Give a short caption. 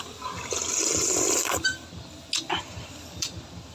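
Eating sounds from a man having soup.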